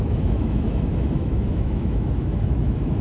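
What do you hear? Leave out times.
Steady road and tyre noise inside a car's cabin while cruising on a motorway.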